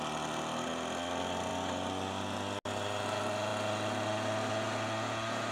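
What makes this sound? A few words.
brush cutter engine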